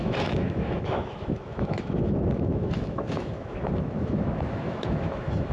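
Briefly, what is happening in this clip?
Wind buffeting the microphone in a 15 to 18 mile-an-hour wind, with scattered rustles and clicks from handling at a snare in dry grass and brush.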